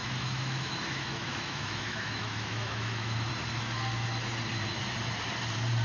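Commercial wet vacuum running with a steady motor hum and hiss while a floor tool is worked over wet stone steps.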